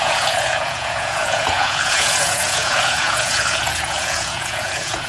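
Butter sizzling and crackling steadily as it browns in a stainless steel saucepan, the water in the butter boiling off.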